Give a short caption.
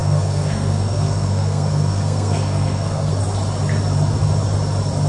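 Steady low machine hum in a small tiled bath room, with a few faint drips.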